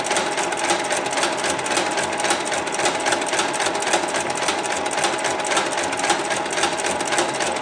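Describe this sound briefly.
Hightex 9204ZZ heavy-duty industrial sewing machine running steadily at speed, its needle clattering in a fast, even run of stitches over a steady motor hum as it sews rope onto netting.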